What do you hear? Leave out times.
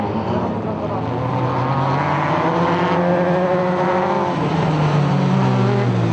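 Citroën Saxo race car's engine revving hard, its pitch climbing and dipping with throttle and gear changes.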